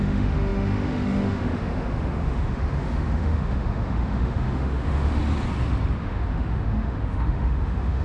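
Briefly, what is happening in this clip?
City street traffic: cars driving past on the road.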